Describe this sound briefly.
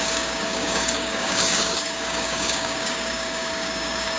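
Bagless upright vacuum cleaner running on its hose with a steady whine, sucking up small crunchy bits.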